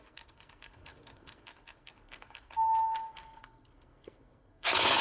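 HTA LVOA airsoft electric rifle opening up on full auto near the end: a loud, rapid run of shots, about twenty a second. Before it come faint rapid ticks and, about three seconds in, a short high beep.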